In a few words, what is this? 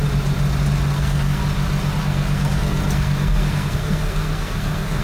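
vehicle engine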